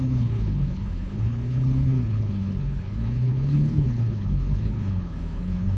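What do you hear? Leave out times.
Lamborghini Aventador SV's V12 engine heard from inside the cabin: a steady idle.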